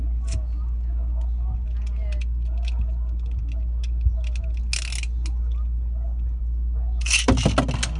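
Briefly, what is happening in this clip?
Beyblade spinning tops in a blue plastic stadium.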